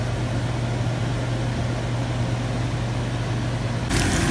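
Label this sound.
frying food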